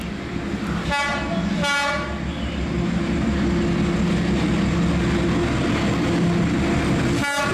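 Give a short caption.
Diesel passenger train approaching.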